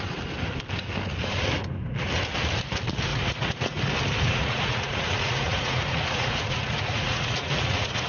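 Heavy rain pelting a moving car's roof and windshield, heard from inside the cabin, over the steady low drone of the engine and tyres on the wet road. The rain noise dips for a moment about one and a half seconds in, as the car passes under an overpass.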